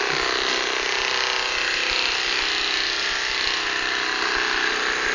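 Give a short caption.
Cordless electric pet hair clippers running with a steady buzz, trimming a small dog's coat.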